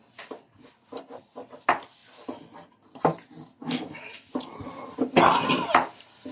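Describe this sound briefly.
Long thin wooden rolling pin (oklava) rolling out a sheet of yufka dough on a floured board: repeated irregular knocks and rubs of the pin as it is rolled back and forth under the palms.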